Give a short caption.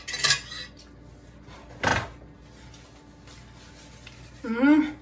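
Cutlery and dishes clinking and clattering as utensils are handled.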